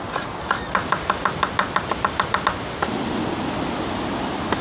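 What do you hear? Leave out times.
Kitchen knife cutting food on a wooden chopping board: scattered single knocks of the blade against the board.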